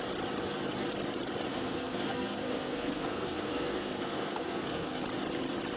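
Fishing boat's engine running steadily, a constant drone under a loud, even rushing noise.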